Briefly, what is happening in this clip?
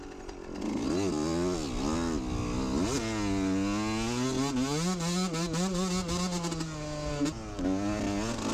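2003 Yamaha YZ125's single-cylinder two-stroke engine revving hard while riding, its pitch climbing and falling again and again as the throttle is opened and shut through the gears.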